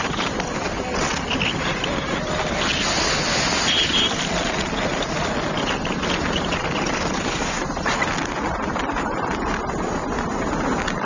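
Steady wind buffeting the microphone while riding along a road, mixed with the noise of the moving vehicle.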